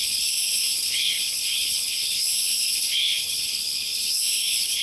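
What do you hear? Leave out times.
Insects singing in the forest.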